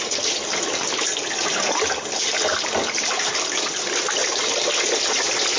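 Water from a hose running steadily through the cooling passages of a 1979 Evinrude 55 hp outboard powerhead during a flush, with a few small splashes about two and three seconds in.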